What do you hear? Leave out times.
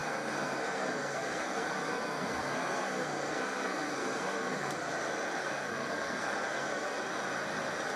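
1930 Hoover Model 750 upright vacuum cleaner running steadily on its faster speed of the original two-speed switch.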